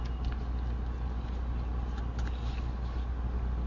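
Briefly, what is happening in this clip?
Steady low hum of an egg incubator's fan and motor running.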